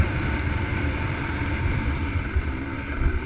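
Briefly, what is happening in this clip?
Two-stroke ČZ motocross bike racing, heard from on board: the engine revs up and down through the gears.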